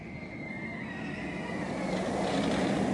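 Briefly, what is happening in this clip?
Dominator, a floorless steel roller coaster, with a train running through its vertical loop: a loud rumble of the train on the track, with high gliding cries over it that are typical of riders screaming.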